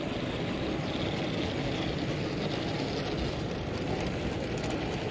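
Steady background hubbub of a model railway exhibition hall, with a few faint clicks about four seconds in.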